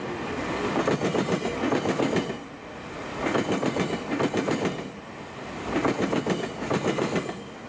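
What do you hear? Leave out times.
Electric train's steel wheels clattering slowly across a railway diamond crossing. Each wheel set hits the rail gaps with a burst of rapid clicks and clacks.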